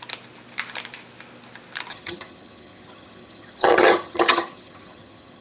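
A pair of diagonal-cutting nippers set down on a wooden workbench with a clatter about three and a half seconds in, followed by a smaller knock. Before it come a few light clicks and crinkles from the lithium-polymer pouch cells and their packaging being handled.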